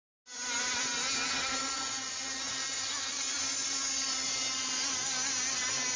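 Radio-controlled outrigger and hydroplane racing boats running flat out, their motors giving a steady, high-pitched whine like a power tool.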